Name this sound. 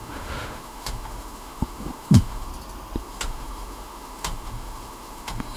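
computer keyboard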